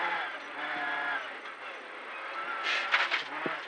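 Renault Clio N3 rally car's engine heard from inside the cabin, running under load on a snowy stage. It eases off and quietens around halfway, then picks up again. A cluster of sharp crackles comes about three seconds in.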